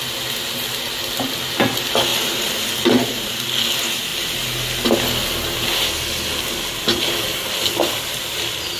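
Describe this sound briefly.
Spaghetti being stirred into a pot of prawn and tomato sauce frying on the heat: steady sizzling, with scattered scrapes and knocks of the spoon against the metal pot.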